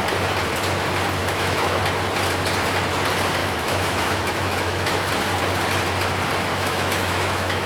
大仁街, Tamsui District - raindrop
early morning, rain, raindrop, Traffic Sound
Zoom H2n MS+XY